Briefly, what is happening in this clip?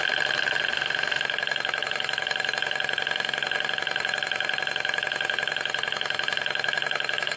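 Böhm HB7 In Line Runner miniature Stirling (hot-air) engine, fired by a small alcohol burner, running steadily with a fast, even mechanical clatter from its pistons and crank.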